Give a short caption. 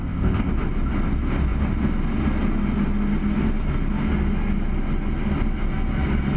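Stock-style race car's engine running at a steady note, heard from inside the cockpit.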